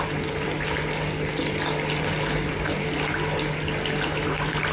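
Layered dough puri deep-frying in hot oil: a steady sizzle with scattered small pops and crackles, over a low steady hum.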